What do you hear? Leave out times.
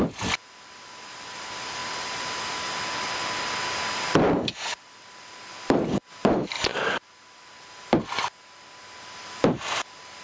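Steady rushing cabin noise of a light aircraft's engine and propeller as it rolls along a rough dirt airstrip, with a thin steady whine.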